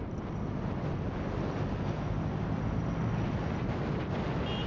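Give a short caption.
KTM Duke motorcycle engine running while riding, its pitch rising and falling with the throttle, under a steady rush of wind noise on the rider's microphone.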